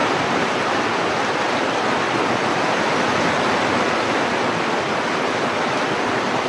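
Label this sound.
rain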